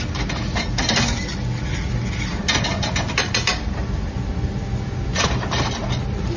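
Aluminium frying pan clattering and scraping on a gas hob's grate as gnocchi in tomato sauce are tossed and stirred. The clicks come in clusters: about a second in, a longer run around three seconds in, and again near the end, all over a steady low hum.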